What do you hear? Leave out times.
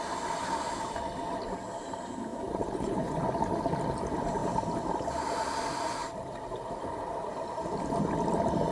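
Scuba diver breathing through a regulator underwater.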